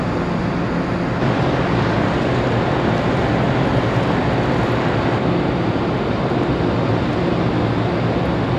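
Steady low drone of the New Camellia ferry's engines with wind and water noise on the open deck. The sound drops suddenly to a quieter level near the end.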